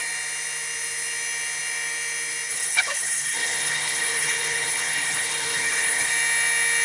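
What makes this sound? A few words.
sewing machine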